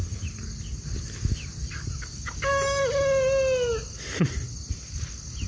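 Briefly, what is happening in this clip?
Young Freedom Ranger chickens on pasture.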